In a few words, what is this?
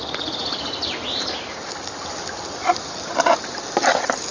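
frying food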